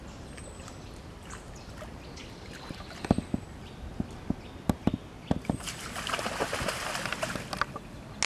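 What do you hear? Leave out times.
Brown bear wading in a pond, sloshing and splashing the water with its body and muzzle. A few sharp splashes and clicks come first.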